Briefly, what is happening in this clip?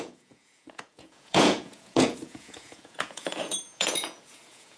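Poly-headed leather maul striking a metal stamping tool into vegetable-tanned leather.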